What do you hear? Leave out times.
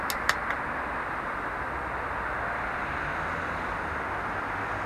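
Steady hum of city traffic.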